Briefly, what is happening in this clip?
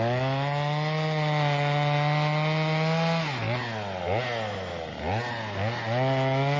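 Gas chainsaw cutting through a log: the engine revs up to full throttle and holds there through three long cuts, dropping back briefly between them.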